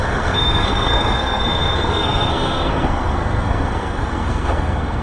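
Wind rushing over the microphone and road noise from a motorcycle riding through traffic at speed, a steady dense noise strongest at the low end. A thin, high steady whine sounds for about two seconds near the start.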